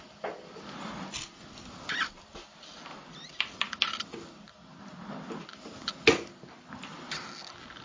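Handling noise from a fishing rod being worked by hand: scattered light clicks, taps and rustles, with one sharp knock about six seconds in.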